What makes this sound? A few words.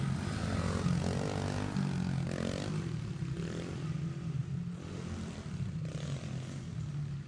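dirt bike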